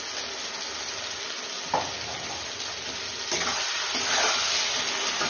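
Potatoes, masala and freshly added ground tomato paste sizzling in hot oil in a wok as a flat metal spatula stirs them. There is a single sharp click about two seconds in, and the sizzling and stirring get louder from about three and a half seconds.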